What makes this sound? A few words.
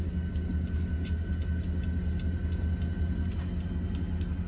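locomotive engine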